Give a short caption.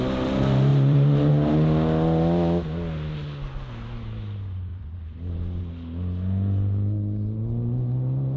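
Mk1 Volkswagen Golf slalom car's four-cylinder engine revving hard through the cones, its pitch climbing in long pulls.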